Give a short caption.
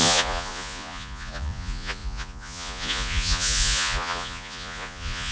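Angler playing a hooked fish on a feeder rod with a spinning reel.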